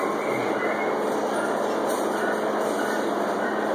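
Steady mechanical running noise with a low, even hum underneath.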